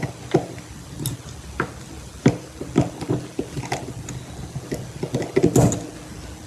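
A small screwdriver backing out the cam screws on the back of an ASSA high-security mogul cylinder: scattered faint metal clicks and scrapes, with one louder click about five and a half seconds in.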